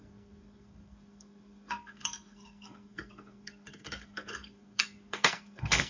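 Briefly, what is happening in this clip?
Hand tools clinking and scraping on the metal parts of an LG top-load washer clutch assembly as it is worked apart.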